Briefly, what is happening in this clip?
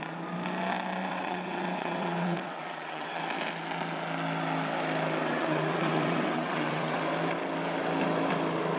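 Semi truck's diesel engine at full throttle under heavy load, dragging a weight-transfer pulling sled.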